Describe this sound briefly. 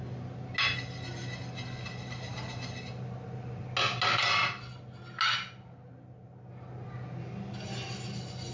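Oil being brushed onto metal idli mould plates: several spells of soft brushing strokes on the metal.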